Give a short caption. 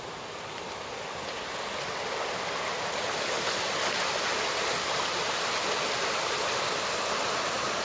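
Rain runoff rushing in a shallow, fast, foamy flow over a creek's frozen ice bed, the water with nowhere to go but on top of the ice.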